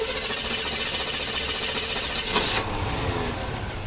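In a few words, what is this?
car engine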